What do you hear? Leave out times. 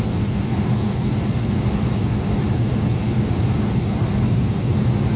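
Steady drone of a Boeing 777's jet engines at low taxi power, heard inside the passenger cabin, with a constant low hum.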